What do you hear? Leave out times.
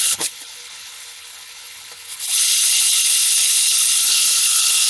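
Electric drill whining as it bores into a small workpiece clamped in a vise.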